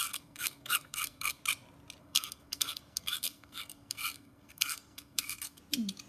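Craft knife blade scraping dried glue residue off a black plastic model-kit part, in quick short strokes, about three a second.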